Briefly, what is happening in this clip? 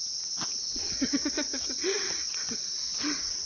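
A steady high-pitched drone of insects.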